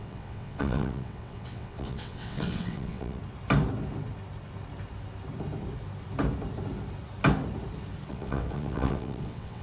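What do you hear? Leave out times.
A silicone spatula stirring diced shiitake mushrooms in a nonstick frying pan: about six sharp knocks against the pan.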